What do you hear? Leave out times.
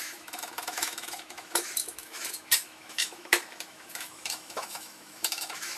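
Metal hand tool clinking and clicking against a scooter deck's rear brake hardware as the brake is unbolted: irregular sharp metallic clicks, a few of them louder knocks.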